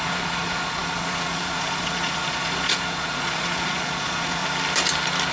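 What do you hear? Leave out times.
Water with sweet corn kernels boiling in a stainless-steel saucepan, under a steady low hum.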